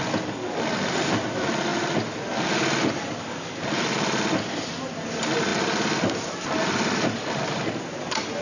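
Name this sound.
sewing machine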